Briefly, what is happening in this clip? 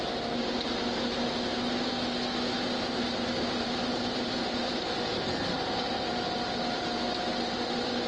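Steady drone of a concrete mixer truck's engine and turning drum together with a concrete pump, while wet concrete is discharged down the truck's chute into the pump hopper. The pitch shifts slightly now and then.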